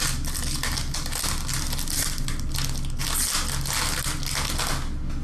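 Crinkling of a trading-card pack's foil wrapper as it is opened and handled, in a string of short rustles, with cards slid in the hand.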